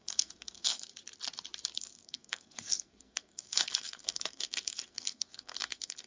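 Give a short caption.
A foil trading-card pack wrapper being torn open and crinkled.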